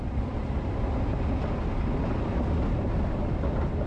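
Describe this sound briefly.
Car driving: a steady low rumble of tyres and engine, with scattered sharp clicks.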